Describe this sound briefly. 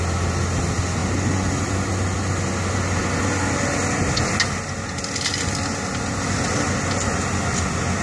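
Caterpillar 320 hydraulic excavator's diesel engine running steadily under load as it works through a loading cycle, with stretches of crunching and rattling as soil and stones are dug and dropped from the bucket into the steel bed of a ten-wheel dump truck.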